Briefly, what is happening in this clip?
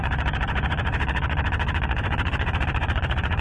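A small fishing boat's engine running steadily under way, with a fast, even throb.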